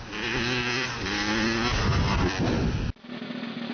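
Dirt bike engine revving hard, its pitch climbing and dropping as the throttle is worked. The sound cuts off abruptly about three seconds in.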